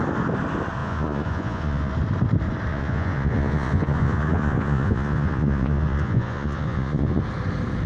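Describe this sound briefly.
Wind buffeting the microphone on a bicycle coasting at speed without pedalling on asphalt, a steady rushing noise, with road traffic passing alongside.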